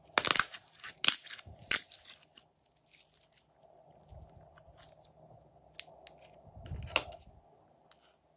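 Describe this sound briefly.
Hands working glossy slime and small plastic cases.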